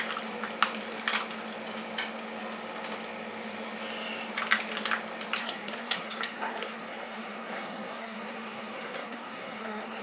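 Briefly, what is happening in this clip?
Steady low hum of running aquarium equipment, broken by a few short clusters of watery splashes and clicks.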